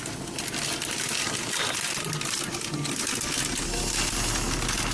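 Paper and plastic wrapping of a large parcel crinkling and rustling as it is handled and torn open, with scattered small crackles. A low steady hum comes in after about three and a half seconds.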